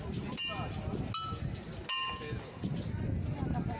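A metal bell like a cowbell struck about three times at an even slow beat, each hit ringing briefly, over street and crowd noise.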